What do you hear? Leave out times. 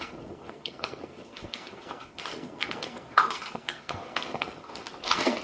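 Protective plastic film being peeled off an acrylic laser-shield cover, with irregular crinkling and crackling of the film and light knocks from handling the panel.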